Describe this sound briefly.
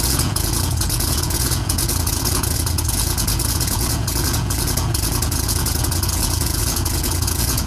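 Cadillac CTS-V's V8 running at a steady cold-start idle through Valvetronic valved mufflers. With the valves open it has a deep rumble with a raspy top.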